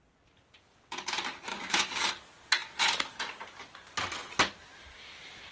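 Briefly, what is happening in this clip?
Handling noise.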